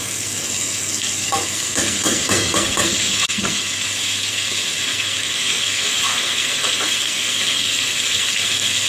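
Green cardamom pods frying in hot ghee in a pan: a steady sizzle, with a run of sharp clicks and pops about one and a half to three and a half seconds in. The sizzle grows louder near the end.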